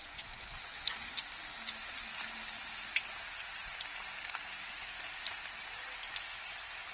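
Ragi pakoda dough, finger-millet flour with gram flour and onion, frying in hot groundnut oil in an aluminium kadai: steady sizzling with scattered crackles. It starts suddenly just after the start.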